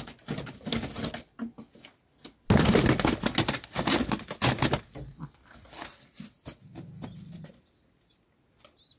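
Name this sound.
pigeon wings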